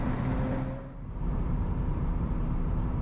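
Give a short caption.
Nissan Skyline R33 GT-R's 2.6-litre twin-turbo straight-six (RB26DETT) with tyre and road noise, heard from inside the cabin: running at a steady cruise.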